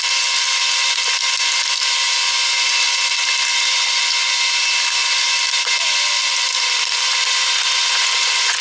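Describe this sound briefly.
Small clicks and rattles of wiring, connectors and plastic dash panels being handled under a truck dash, over a steady hiss.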